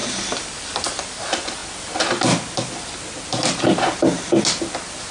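Scattered clicks and knocks of objects being handled and set down on a desk. The loudest is a sharp knock about two seconds in, followed by a quick run of clicks a second later and a short rustle near the end.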